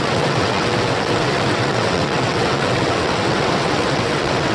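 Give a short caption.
Mountain stream rushing over a rocky bed.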